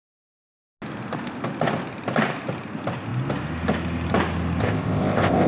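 Shrub leaves and twigs rustling and snapping in scattered sharp crackles as a toddler pulls at the bush, starting about half a second in. A low steady hum joins partway through.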